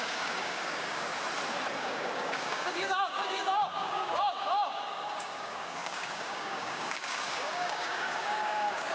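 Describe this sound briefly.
Ice hockey play in a crowded rink: a crowd of spectators chatting and calling out throughout, with occasional sharp knocks of sticks and the puck.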